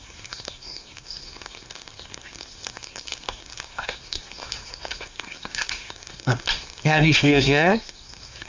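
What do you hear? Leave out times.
Small birds chirping and twittering faintly and repeatedly, with scattered light clicks.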